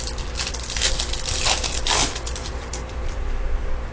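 Clear plastic wrapping on a sealed trading-card pack crinkling and tearing as it is opened by hand, a run of crackles loudest about two seconds in.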